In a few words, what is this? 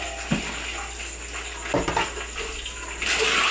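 water splashing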